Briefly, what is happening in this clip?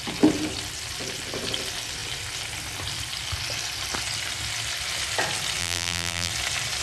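Sliced onions and green chillies sizzling in hot oil in a frying pan, the sizzle growing steadily louder as they fry. A few sharp knocks of a spatula against the pan come as they are stirred.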